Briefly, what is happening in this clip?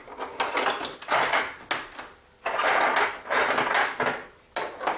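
Hard plastic marble-run pieces clattering in bursts of quick clicks and knocks as they are handled.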